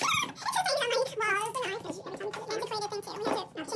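People's voices talking; the words are not made out.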